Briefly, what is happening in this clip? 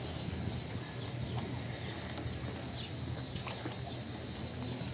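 A steady, high-pitched chorus of cicadas shrilling without a break, over a low background rumble.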